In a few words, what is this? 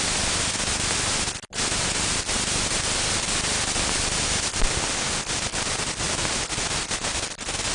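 film hiss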